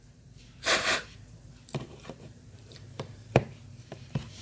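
A short breath out through the nose about a second in, then a handful of sharp plastic clicks and taps as a battery is set into the open back of a BQ Surf smartphone and pressed into place. The loudest click comes about three-quarters of the way through.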